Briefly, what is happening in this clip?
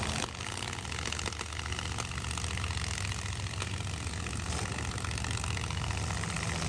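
Demolition derby pickup truck engines running and revving hard, the pitch rising and falling as the trucks push against each other.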